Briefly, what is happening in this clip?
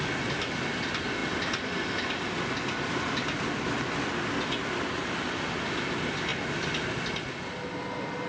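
VR electric multiple-unit train running past along the station tracks.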